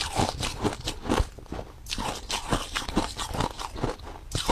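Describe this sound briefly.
Close-miked crunching of crushed ice being chewed: a rapid, irregular run of crisp cracks and crackles.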